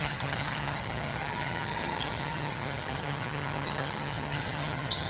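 Busy indoor volleyball tournament hall: a steady din of many voices, with scattered sharp thuds and slaps of volleyballs being hit and bouncing on the courts around.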